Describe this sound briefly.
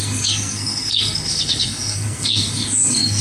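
Small birds chirping in short, high calls throughout.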